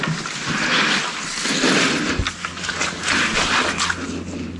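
Soft rustling and handling noise in grass and reeds, with a few short, light knocks, as someone moves about on the bank.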